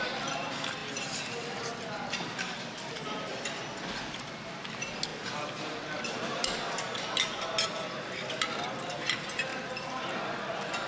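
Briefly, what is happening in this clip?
Cutlery clinking against plates, many short scattered clinks, over steady background chatter of diners.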